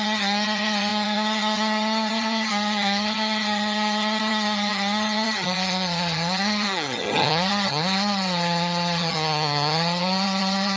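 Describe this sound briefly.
Two-stroke chainsaw cutting through a felled teak log at high revs.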